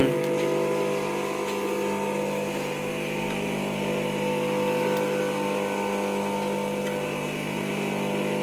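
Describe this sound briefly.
Steady hum of an industrial sewing machine's motor running between seams.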